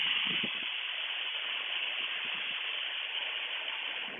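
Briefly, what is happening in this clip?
Steady hissing engine and airflow noise in the cabin of a Piper Comanche 250 descending with power reduced.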